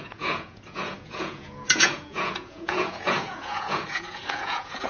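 A spoon scraping against the inside of a clay curry pot in quick repeated strokes, about three a second, with one louder scrape about two seconds in.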